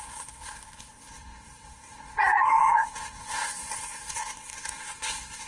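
A dog gives one loud, drawn-out high yelp about two and a half seconds in, rising, holding and then dropping in pitch.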